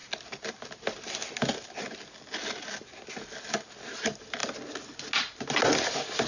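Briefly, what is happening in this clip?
Cardboard shipping box being torn open by hand: packing tape and flaps ripping, with rustling and scraping of the cardboard.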